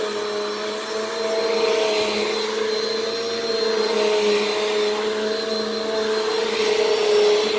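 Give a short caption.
Bissell PowerForce Compact (model 1520) bagless vacuum cleaner running on carpet.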